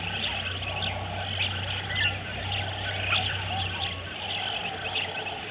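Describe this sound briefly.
A dense chorus of wild birds chirping and calling, many short chirps over repeated lower calls.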